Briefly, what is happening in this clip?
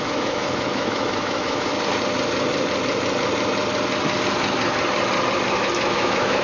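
Car engine idling steadily, heard close by with the hood open. It is the donor car, kept running so that its alternator charges through the jumper cables for the jump-start.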